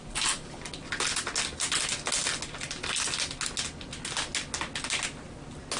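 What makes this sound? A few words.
plastic wrapper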